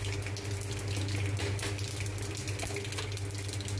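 Dried red chilli and mustard seeds frying in hot oil in a steel kadai for a tempering: a dense, steady crackle with sharper pops, one louder about one and a half seconds in, over a steady low hum.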